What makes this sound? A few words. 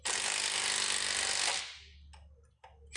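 impact wrench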